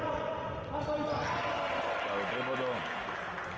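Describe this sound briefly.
A basketball being dribbled on a hardwood court, bouncing repeatedly, in a large echoing sports hall, with voices over it.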